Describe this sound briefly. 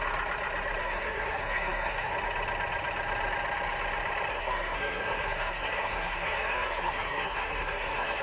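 Rockler Mini Excelsior wood lathe running steadily while a carbide turning tool cuts into a spinning Canary wood bowl blank.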